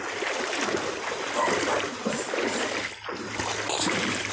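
Shallow creek water sloshing and splashing steadily as people wade through it, with one sharp, loud noise near the end.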